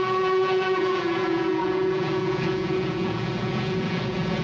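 Norfolk & Western articulated steam locomotive sounding its whistle in one long held blast that drops slightly in pitch about a second in and fades out around three and a half seconds in, over the steady rumble of the locomotive and train running past.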